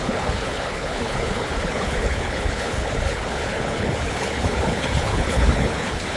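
Wind buffeting the microphone, with a steady rush of river water underneath.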